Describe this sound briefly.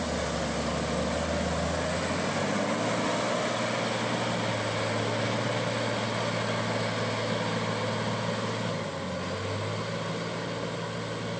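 Valtra T191 tractor's six-cylinder diesel engine running steadily under load while it works a flooded, muddy paddy with a rear rotary tiller.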